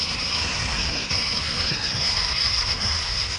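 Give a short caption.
Machinery of a tall platform rig running.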